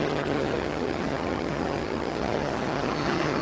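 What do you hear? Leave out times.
Rushing river water, a fast current running over stones, the river running high after rain. A few small knocks sound close by.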